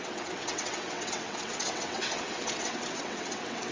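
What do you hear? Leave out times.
Steady rain falling on the quay, with a vehicle's engine running.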